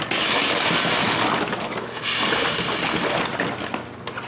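Holt Industries manual fluid extractor dispensing under pressure: air and the last of the water sputter and hiss out of its hose into a plastic gallon jug. The sound breaks off briefly about a third of the way in, then resumes and fades toward the end.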